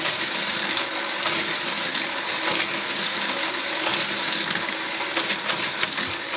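Small battery-powered booster motor of a plastic toy car track whirring steadily, with frequent light plastic clicks.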